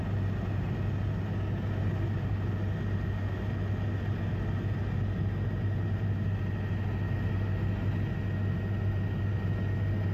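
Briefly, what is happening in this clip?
Helicopter in flight heard from inside the cabin: a loud, steady drone of rotor and engine, with a thin high whine running over it.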